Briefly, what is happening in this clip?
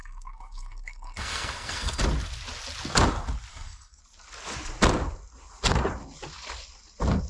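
Water dripping and trickling from a leaking plastic cistern tank, with a low rumble underneath. Later comes a run of about ten loud, hollow thunks as an empty IBC tote in its metal cage is tipped end over end across frozen ground.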